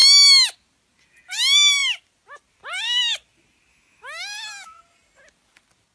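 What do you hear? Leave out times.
Young kitten meowing over and over.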